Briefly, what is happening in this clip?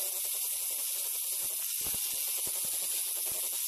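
A few light metal clicks and taps as the hammer is set in the vise.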